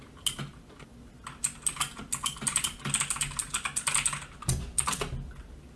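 Typing on a computer keyboard: a quiet run of key clicks, a few scattered at first, then a steady quick patter from about one and a half seconds in that stops shortly before the end.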